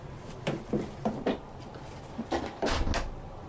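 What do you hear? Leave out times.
Scattered sharp clicks and taps of eggshell and fingers against a mixing bowl.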